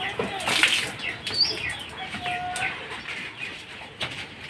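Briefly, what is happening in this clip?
Farmyard sounds.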